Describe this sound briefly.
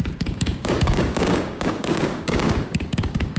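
Fireworks display: aerial shells launching and bursting one after another in sharp bangs.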